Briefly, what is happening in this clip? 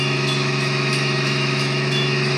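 Diesel locomotive engine running steadily, a held drone of several steady tones.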